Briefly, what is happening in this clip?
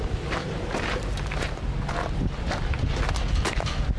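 Footsteps crunching over gravel and dirt, with wind buffeting the microphone in a low rumble.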